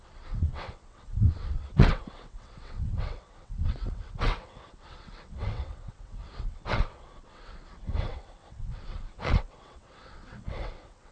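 A man's hard breathing while swinging a heavy kettlebell through repeated cleans: a short, sharp exhale on each rep, about one every second and a quarter, with lighter breaths in between.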